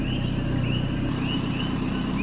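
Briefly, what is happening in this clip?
Night chorus of coquí frogs.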